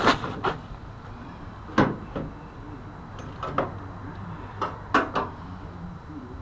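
A plastic headlight and turn signal assembly knocking and clicking against the fender and mounts as it is worked into place: a string of short sharp clicks and knocks in small clusters.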